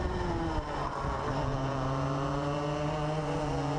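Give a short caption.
Yamaha KT100 two-stroke kart engine at race revs, heard onboard.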